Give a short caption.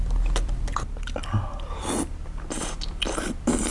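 A man biting and chewing a piece of soy-sauce-marinated salmon, with irregular mouth smacks and clicks.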